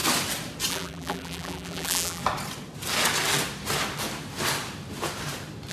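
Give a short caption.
Plastic bubble-wrap packaging crinkling and rustling in irregular crackling bursts as it is handled and pulled open.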